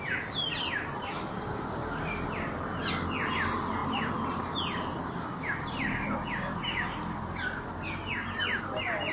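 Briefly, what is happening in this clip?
Many small birds chirping in the surrounding forest.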